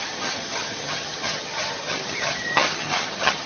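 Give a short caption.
Caledonian Railway 812 class 0-6-0 steam locomotive No. 828 working, heard from a carriage it is hauling: a steady run of hissing exhaust chuffs with the running noise of the train.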